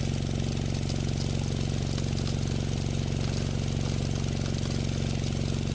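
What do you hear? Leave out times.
Small gasoline engine of a gold-prospecting suction dredge running at a steady speed and driving its pump, with water splashing out of the sluice box.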